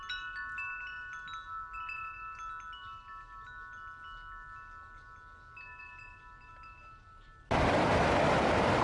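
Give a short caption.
Hanging metal-tube wind chime set ringing by hand.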